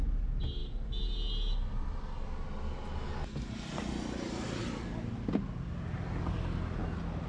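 Road traffic beside a parked car: a steady low engine hum, with a motorcycle passing about three and a half to four and a half seconds in. Short high beeps sound near the start, and there is a sharp click about five and a half seconds in.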